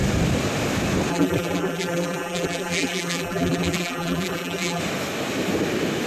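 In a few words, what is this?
jet engine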